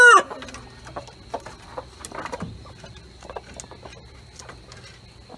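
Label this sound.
rooster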